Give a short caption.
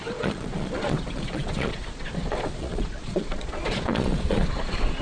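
Irregular light knocks and scrapes as a pack raft and its paddle are handled on a wooden dock and the raft is set on the water and boarded.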